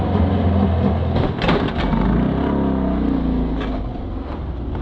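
Snowmobile engine running, with a sharp crash about one and a half seconds in as the sled comes down after a failed backflip.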